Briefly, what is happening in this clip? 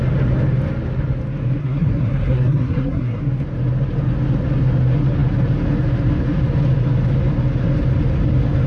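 Vaporetto water bus's diesel engine running loud and steady, with propeller wash churning the water as the boat comes alongside a floating pontoon stop.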